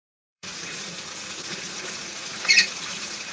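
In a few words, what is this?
lory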